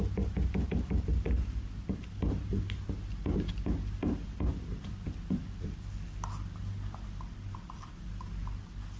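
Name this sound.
pencil tapping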